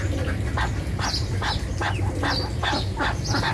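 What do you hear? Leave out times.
Penned partridges and chickens calling: quick runs of clucking notes with high chirps scattered throughout, over a steady low hum.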